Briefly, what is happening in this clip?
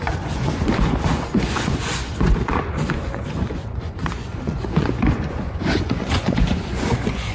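Handling noise from a scuba backplate harness and padded back pad being worked by hand while a bolt is fitted through them: irregular small knocks and clicks with fabric rustling.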